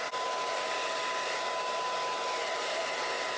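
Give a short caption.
Handheld hair dryer running steadily on medium heat and high airflow: a constant blowing hiss with a steady whine.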